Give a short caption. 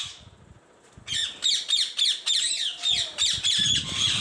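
A flock of caged budgerigars chattering and chirping, with bursts of wing flapping.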